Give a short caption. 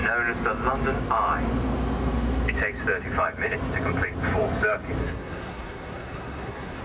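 Ride on the open top deck of a double-decker bus: a steady low rumble of the bus and road under indistinct voices.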